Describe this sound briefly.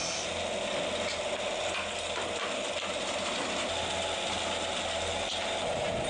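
Belt-driven brush tufting machine running, its head clattering in a fast, even rhythm as it punches bristle tufts into a plastic brush block.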